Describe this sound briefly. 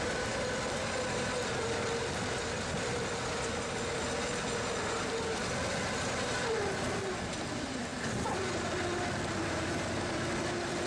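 Attex amphibious all-terrain vehicle's engine running under way, heard loud from on board.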